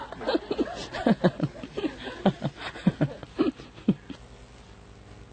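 A seated audience laughing and chuckling in scattered bursts, dying away about four seconds in to a faint steady room hum.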